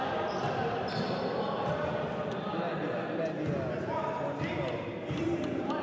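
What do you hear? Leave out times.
Basketball being dribbled on a hardwood gym floor during a game, with players' voices calling out indistinctly, all echoing in a large gymnasium.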